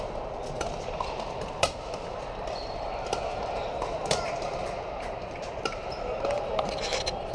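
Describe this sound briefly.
Pickleball paddles striking plastic balls on several courts.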